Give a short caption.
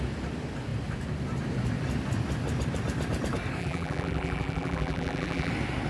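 Small single-cylinder engine of a two-wheeled hand tractor running steadily.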